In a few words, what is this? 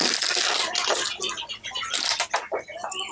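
plastic packaging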